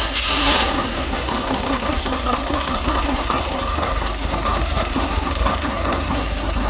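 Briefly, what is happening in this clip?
Chevrolet 235 inline-six idling steadily just after starting, with a rattle from the loose valve cover, whose bolts are out.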